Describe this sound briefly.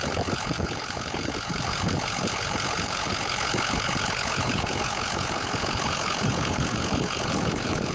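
2006 Ford F450 Super Duty's 6.0L V8 turbo-diesel engine idling steadily.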